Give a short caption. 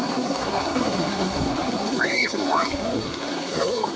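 Steady rough rumble of a plywood board sliding over asphalt with two riders on it.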